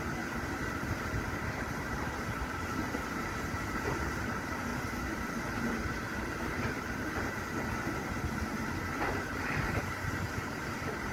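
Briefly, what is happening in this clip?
An electric multiple unit creeping through a drive-through carriage wash, with a steady mechanical hum and a steady high whine from the train and wash plant, over a low rumble of wind on the microphone.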